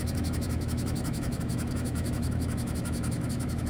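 Scratch-off lottery ticket's coating being scraped off with a hand-held scratcher in rapid, steady back-and-forth strokes, many a second.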